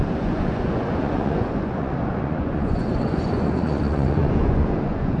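Wind buffeting the microphone over sea surf, a steady rumbling noise. About three seconds in, a faint high whir lasts just over a second.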